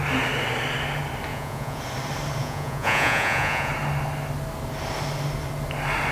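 A person breathing slowly and faintly: three audible breaths about three seconds apart, each lasting over a second.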